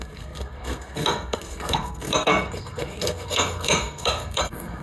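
Metal knife and fork tapping and scraping against a plate while cutting through baked food, a string of sharp clinks starting about a second in.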